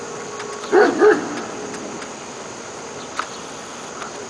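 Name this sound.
dog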